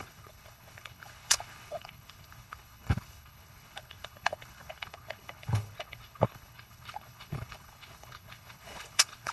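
A group of rats feeding in a cage: quick, irregular crunching and clicking. Sharper clicks come about one and a half seconds in and near the end, and there is a soft thump about five and a half seconds in.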